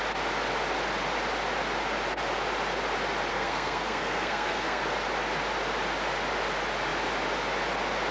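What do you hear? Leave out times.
Waterfall: water pouring down a rock face and over boulders, a steady, unbroken rush.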